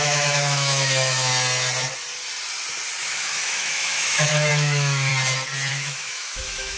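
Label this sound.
power tool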